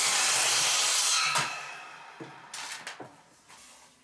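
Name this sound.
miter saw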